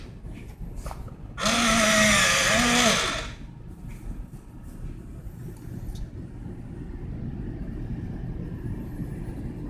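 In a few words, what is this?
motor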